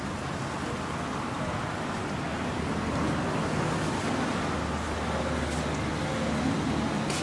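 Heavy rain falling steadily in a downpour, a constant even hiss.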